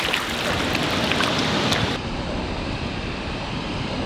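Steady rush of fast-moving river water below a dam spillway, with wind on the microphone. In the first two seconds a released freshwater drum splashes off through the shallows.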